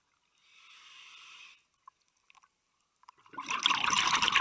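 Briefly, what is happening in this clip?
Scuba diver breathing through a regulator underwater.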